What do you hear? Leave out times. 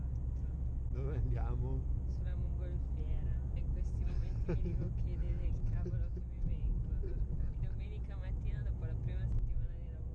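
Steady low rumble of a car on the move, heard from inside the cabin, with people chatting over it.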